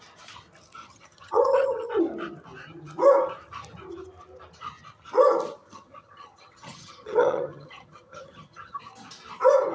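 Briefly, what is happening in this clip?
A dog barking.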